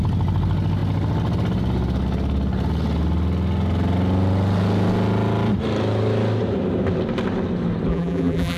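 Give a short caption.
Race-built Ford Pinto's engine running as the car is driven, its pitch rising and falling with the throttle.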